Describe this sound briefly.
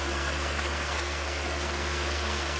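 Small open fishing boat's engine running steadily under way, a constant low drone with a steady hum above it, over the rush of wind and churning water.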